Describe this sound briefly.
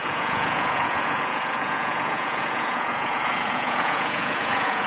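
Kubota 21 hp compact tractor's diesel engine running steadily under load, driving a rotavator through grass.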